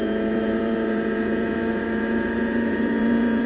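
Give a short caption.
Renault Clio Cup race car's 2.0-litre four-cylinder engine at full throttle in sixth gear, heard from inside the cockpit: a steady high-revving drone whose pitch rises slowly as the car gains speed.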